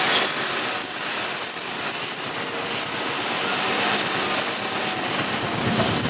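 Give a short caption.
Heavy loaded lorry's diesel engine running as it climbs a hill road.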